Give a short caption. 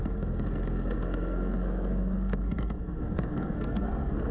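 Racing go-kart engine heard from on board, running hard around the track with its pitch rising and falling through the corners and straights.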